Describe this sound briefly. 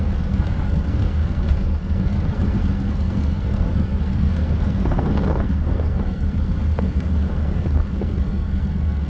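Steady wind buffeting on the camera microphone and tyre rumble from a bicycle rolling along an asphalt trail.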